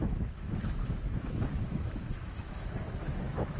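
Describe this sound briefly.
Wind buffeting the microphone of a camera on a moving bicycle: a steady low rumble, with a few faint knocks and clicks from the ride.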